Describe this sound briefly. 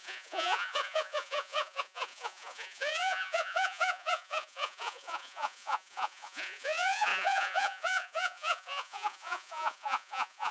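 A person laughing hard on a 1942 home-recorded acetate disc, high-pitched giggling in four long bouts of rapid 'ha-ha' pulses. The recording is thin.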